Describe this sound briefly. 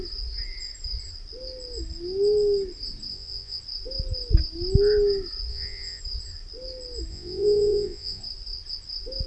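Black-naped fruit dove cooing.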